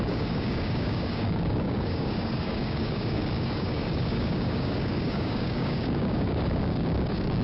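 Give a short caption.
Open road buggy running at steady cruising speed, its engine heard through a loud, even rush of wind on the microphone.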